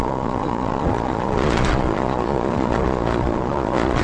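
Steady road and engine noise heard inside a moving car's cabin, with brief knocks about one and a half seconds in and again near the end.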